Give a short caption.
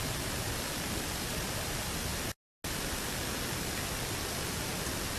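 Steady, even hiss of an amplified outdoor field recording played back, with no distinct call or knock.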